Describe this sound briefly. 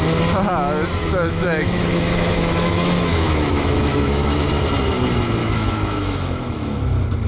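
2004 Polaris RMK 800 snowmobile's two-stroke engine running under way.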